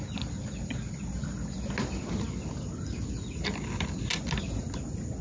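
A few short, sharp clicks and knocks of an air rifle being handled and moved, the loudest about four seconds in. Under them is a faint steady outdoor background.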